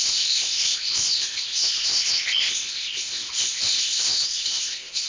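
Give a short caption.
Many small caged songbirds in an aviary chirping and calling together, a dense, unbroken chatter of high chirps.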